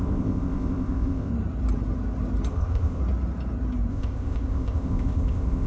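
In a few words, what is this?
truck horn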